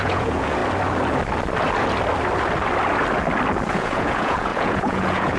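Sea water sloshing and splashing at the surface, a steady rushing wash with a low hum underneath.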